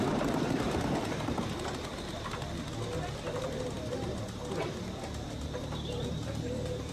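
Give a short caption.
Gauge 3 model train running on garden track, its wheels clattering rapidly over the rail joints.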